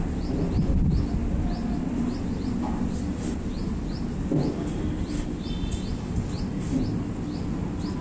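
Outdoor ambience with a short, high chirp repeated about twice a second, and a few low thumps near the start.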